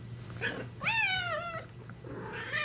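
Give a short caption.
Cat meowing repeatedly.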